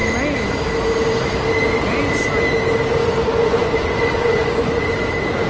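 New York elevated subway trains running over a steel viaduct, their wheels squealing in a steady, sustained two-tone screech on the curve over the continuous rumble of the cars.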